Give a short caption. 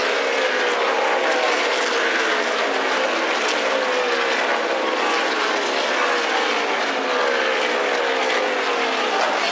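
NASCAR Cup stock cars' V8 engines racing by in a pack, a loud continuous din of several engines at once whose notes keep sliding down in pitch.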